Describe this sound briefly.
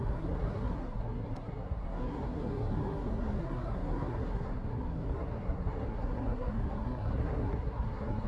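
Motorcycle engine running while being ridden at low speed, its pitch stepping up and down as the rider speeds up and eases off, with wind rumbling on the microphone.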